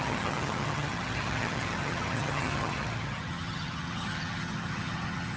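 Steady rush of road traffic noise. About two and a half seconds in it gives way to a steady low hum.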